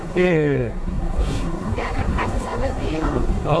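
A KTM 200 Duke motorcycle's single-cylinder engine running steadily under way, with road and wind rumble, beneath voices talking.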